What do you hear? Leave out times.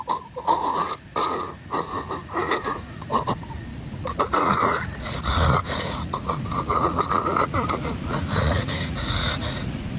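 Undergrowth rustling and crackling close by, mixed with uneven grunting, growling noises.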